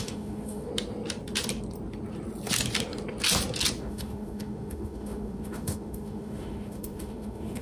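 Handling noise from fingers pressing and smoothing soft air-dry modelling compound (Crayola Model Magic) into a silicone mould on parchment paper: faint, with scattered soft clicks and two brief scraping rustles about three seconds in.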